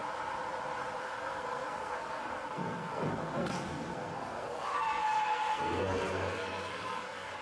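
Springboard diving from 3 metres: a low rumble as the board is loaded at takeoff, a short, sharp splash as the diver enters the water about a second later, then voices calling out from the pool deck over the steady hum of the indoor pool hall.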